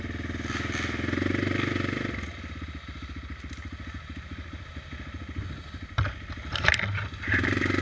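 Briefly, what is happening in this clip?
Off-road vehicle engine running along a rough trail, its pitch rising and falling with the throttle, with a few sharp knocks and clatter from the bumpy ground.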